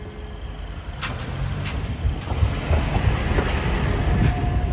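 Diesel truck driving slowly past close by, its low engine rumble growing louder as it approaches, with three sharp clicks between one and two and a half seconds in.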